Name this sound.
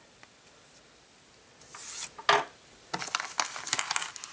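scissors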